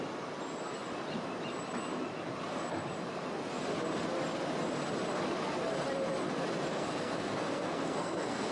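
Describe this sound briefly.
Ocean surf breaking and washing over the rocks below the cave mouth: a steady, loud rush of water.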